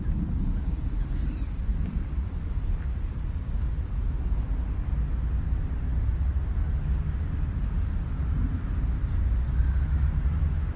Düsseldorf, Hofgarten, am See unter Weide - Düsseldorf, Hofgarten, am See unter Weide
Mittags am Hofgarten See unter einer Weide, leichte Windbrisen, das Geschnatter des Seegefieders & das ständige Dröhnen der Verkehrszonen.
soundmap nrw: social ambiences/ listen to the people - in & outdoor nearfield recordings
21 August 2008